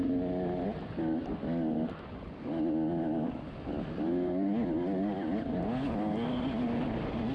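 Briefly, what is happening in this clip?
Dirt bike engine revving hard, heard from the rider's helmet camera, its pitch repeatedly climbing and dropping as the throttle opens and closes along a trail.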